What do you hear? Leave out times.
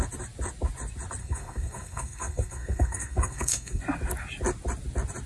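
A pencil writing on a paper workbook page: a run of faint, quick scratching strokes.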